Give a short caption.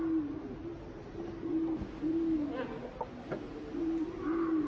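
A bird's low hooting calls.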